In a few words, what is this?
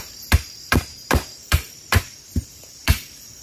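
wood chopping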